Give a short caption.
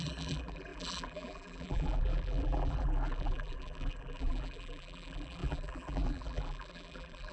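Scuba diver breathing through a regulator underwater, heard close.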